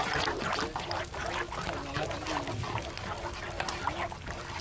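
A metal spoon stirring thick egg batter in a metal bowl, with sharp clinks about once or twice a second. A wavering call repeats in the background.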